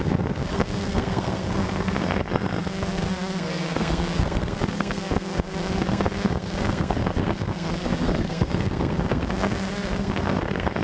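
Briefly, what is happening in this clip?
Blade drone's motors and propellers whining steadily in flight, heard close up.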